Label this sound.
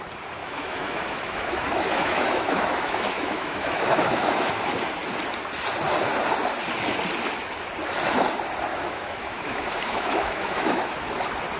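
lake waves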